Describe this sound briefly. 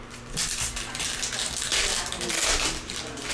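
Clear plastic pack wrappers crinkling as packs of baseball cards are opened, mixed with the rustle and slide of cards being handled, in irregular short crackles.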